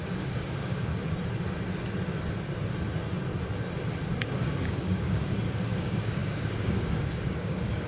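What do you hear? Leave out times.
Freight train of loaded car-carrier wagons rolling past on the rails: a steady low rumble with a few faint clicks.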